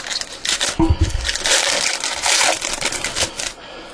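Foil trading-card pack wrapper being torn open and crinkled by hand: a busy run of crackling, tearing strokes that stops about three and a half seconds in.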